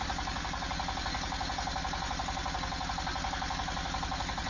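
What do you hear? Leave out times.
Diesel engine of an HF260D hydraulic water-well drilling rig running steadily at a constant speed, with an even pulsing beat. It drives the rig's hydraulics and its integrated centrifugal mud pump.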